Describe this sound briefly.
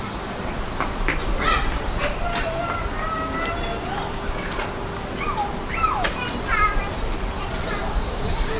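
Insects calling steadily.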